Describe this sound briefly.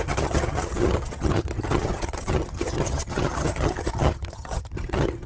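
Finely crushed ice being chewed close to a lapel microphone: loud, dense, continuous crunching and crackling.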